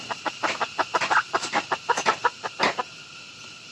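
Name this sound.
junglefowl hen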